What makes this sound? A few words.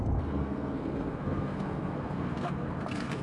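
car interior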